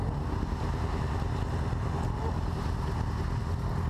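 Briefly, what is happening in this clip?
Yamaha sport motorcycle's engine running steadily, with wind rushing over the microphone.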